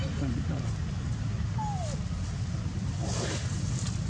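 A steady low rumble, with one short falling whistle-like call about halfway through. Near the end comes a brief scrape of dry leaf litter and dirt as a young monkey scuffs the ground.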